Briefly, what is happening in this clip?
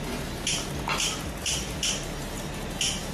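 A metal utensil clinking against a cooking pot.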